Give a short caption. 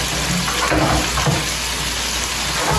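Shrimp deep-frying in an electric deep fryer: the hot oil sizzles steadily, with a few brief knocks.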